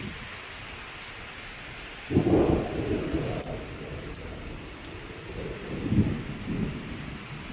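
Thunderstorm cloudburst: heavy rain hissing steadily, with a sudden loud crack of thunder about two seconds in that rumbles away over a second or so, and a smaller rumble near the end.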